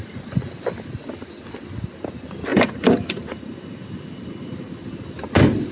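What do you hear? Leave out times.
Footsteps on concrete.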